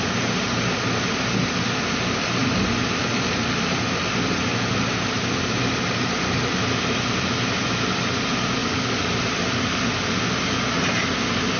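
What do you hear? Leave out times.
Heavy truck's diesel engine idling steadily, with an even low pulsing.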